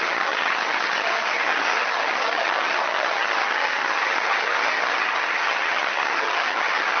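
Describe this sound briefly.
Audience applauding steadily, a dense patter of many hands clapping at once that keeps an even level throughout.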